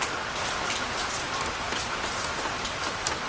Berlin Bürknerstr., backyard window - strong straight rain
a strange straight and relatively strong rain is falling
(Sony PCM D50)